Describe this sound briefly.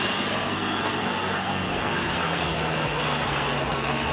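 Volvo FH16 truck's six-cylinder diesel engine running steadily under heavy load as it pulls a weighted sled.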